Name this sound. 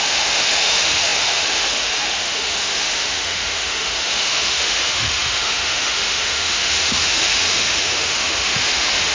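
steam locomotive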